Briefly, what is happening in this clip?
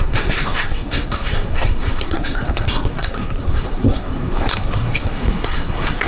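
A person chewing edamame close to a clip-on microphone, with many small mouth clicks and crunches throughout.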